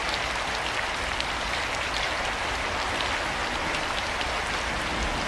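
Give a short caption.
Steady rain falling, an even hiss with a few sharper drop ticks now and then.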